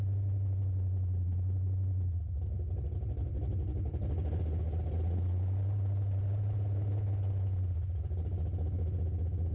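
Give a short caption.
Engine of a Hallett long-deck flatbottom boat running loud and steady while underway, with water noise off the hull.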